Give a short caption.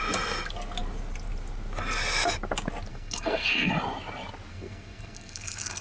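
A wooden spoon knocking and scraping in stainless steel bowls and a pot while duck-bone stew is ladled, with liquid splashing and dripping.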